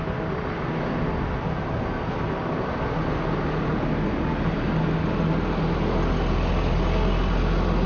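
Motor vehicle engine running steadily with road noise; the low rumble grows stronger about five and a half seconds in.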